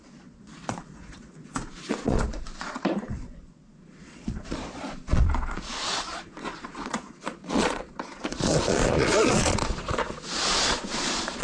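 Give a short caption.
Product packaging being handled and opened: cardboard and wrapping rustling and crinkling in irregular bursts, with occasional thunks as the box and its contents are knocked or set down.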